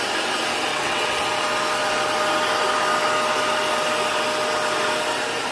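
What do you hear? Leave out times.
Vacuum cleaner running steadily, its dusting-brush attachment drawn over a beagle's coat to suck up loose hair.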